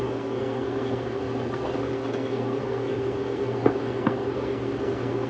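Steady mechanical hum with a few pitched tones, as from a small motor or fan, with two faint clicks about three and a half seconds in.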